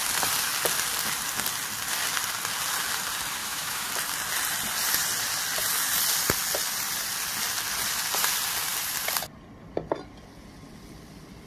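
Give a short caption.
Fried rice sizzling steadily while chopsticks stir it, with scattered small clicks.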